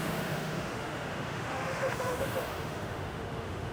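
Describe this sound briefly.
City street traffic, mostly motorbikes and scooters, running past close by.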